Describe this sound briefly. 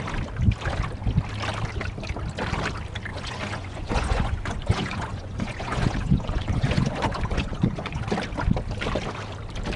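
Water splashing and slapping irregularly against the hull of a small wooden sailboat under way in choppy water, with wind rumbling on the microphone.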